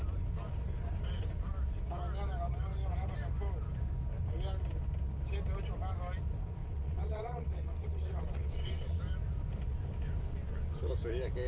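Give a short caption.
Car driving on a rough road, heard from inside the cabin: a steady low rumble of engine and tyres.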